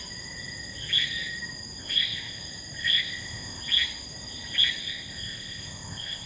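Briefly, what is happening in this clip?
Night insect chorus: a steady high-pitched trilling.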